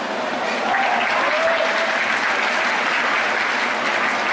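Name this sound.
crowd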